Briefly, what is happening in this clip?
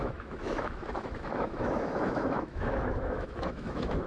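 Mountain bike riding down a loose dirt trail: wind on the microphone and steady tyre noise, with the bike rattling and knocking many times over rough ground.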